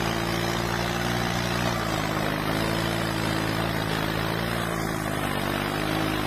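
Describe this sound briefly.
New Holland 3630 tractor's diesel engine running hard under load, its note stepping up and down several times as it labours.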